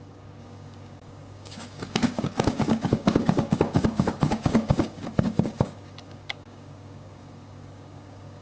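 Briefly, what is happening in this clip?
Chicken breast pieces being shaken in a lidded plastic container of dry batter mix.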